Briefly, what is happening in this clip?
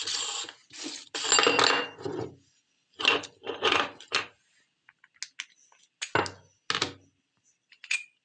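Metal parts of a hand-cranked meat grinder clinking and knocking as it is handled and taken apart, its auger, cutting plate and blade set down on a tray.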